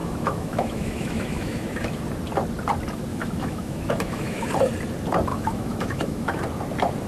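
Small waves lapping against the side of a small fishing boat: a handful of short slaps and splashes over a steady low background rush.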